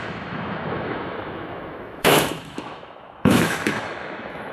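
Two 9mm shots from a Beretta 92FS pistol, about a second apart, each ringing out after the crack, with a small click shortly after the second shot.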